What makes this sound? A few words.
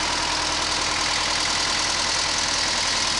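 diesel engine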